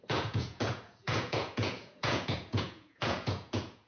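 Flat wooden laundry beaters whacking linen on a wooden table. The strokes fall in quick groups of three, four groups about a second apart, in a steady working rhythm.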